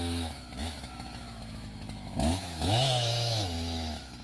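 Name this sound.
chainsaw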